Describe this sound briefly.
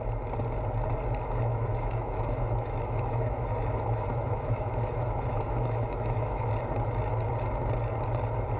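Steady low rumble of wind and road vibration picked up by a handlebar-mounted GoPro Hero 4 as the bicycle rides along.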